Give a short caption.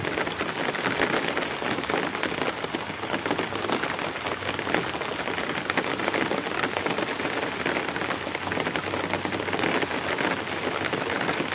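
Steady rain falling on a pond's surface and on the leafy vegetation along its bank.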